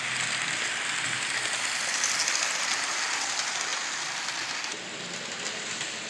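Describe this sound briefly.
N scale model trains running along the track: a steady hissing rattle of small wheels on rail and tiny motors that swells as a train passes close.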